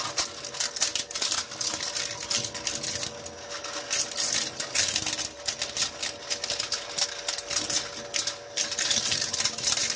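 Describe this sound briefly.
Twin-shaft shredder crushing and cutting clear disposable plastic stemmed glasses: dense, continuous cracking and snapping of hard plastic breaking between the rotating blades.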